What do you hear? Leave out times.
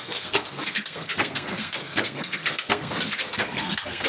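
Old 22 hp desi black diesel engine running steadily under load, with rapid regular beats, driving a long flat belt and line-shaft pulleys.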